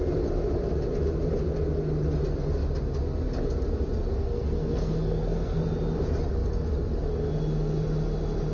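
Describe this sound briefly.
1988 Ford Mustang's engine heard from inside the cabin under hard acceleration on a race track, rising in pitch as the car speeds up.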